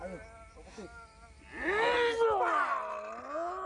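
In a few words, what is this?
human yell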